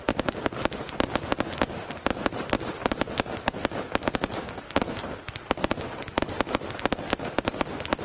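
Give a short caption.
Aerial fireworks display.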